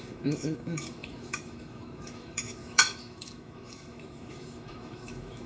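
A metal fork clicks and scrapes against a plate while eating, in a string of sharp clinks with the loudest about two and a half seconds in. At the start there are three short hummed "mm" sounds from the eater.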